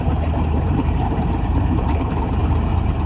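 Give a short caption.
Vishal combine harvester's diesel engine and threshing machinery running steadily as it harvests standing wheat, a constant low hum.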